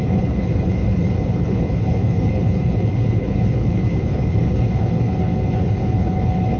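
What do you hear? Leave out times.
Cabin noise of a Boeing 777-300ER climbing out after takeoff, heard from a window seat beside its GE90-115B turbofan: a loud, steady low rumble with a steady high whine over it.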